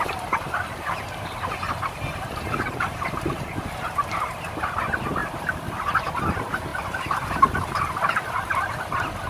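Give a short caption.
A large flock of 35-day-old broiler chickens clucking and calling over one another without a break, over the steady hum of the house's exhaust fans.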